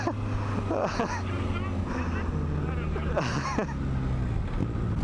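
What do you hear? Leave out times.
Motorcycle engines running steadily.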